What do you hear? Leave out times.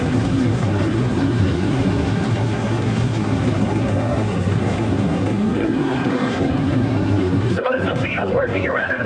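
A field of dirt-track modified race cars running laps, the loud, continuous sound of many engines overlapping, their pitches rising and falling as cars lift and accelerate through the turns.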